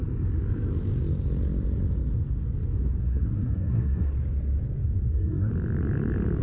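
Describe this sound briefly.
Wind rushing over the handlebar camera's microphone as a bicycle coasts fast downhill, mixed with road traffic.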